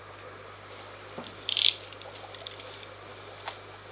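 Small handling noises while a twin-wall polycarbonate sheet is measured and marked with a tape measure: a light click about one and a half seconds in, a brief scratchy rattle just after, and another click near the end, over a steady low hum.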